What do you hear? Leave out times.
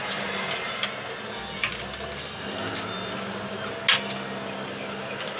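Occasional sharp metallic clicks and clinks of hand tools on the motorcycle's front-fork triple clamps as the clamp bolts are loosened.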